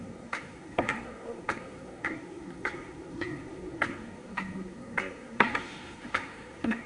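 1882 Ansonia wall clock movement ticking faintly and evenly, about two ticks a second. The even tick-tock shows the clock is in beat, hung true so the pendulum swings evenly.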